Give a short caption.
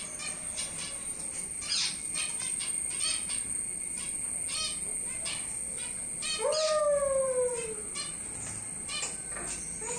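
Small cage birds in an aviary chirping, a steady stream of short high chirps and tweets.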